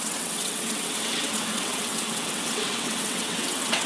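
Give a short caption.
Coconut oil sizzling in a steel pot with curry leaves, dried red chillies, ginger and green chillies frying in it: a steady hiss with many small crackling pops.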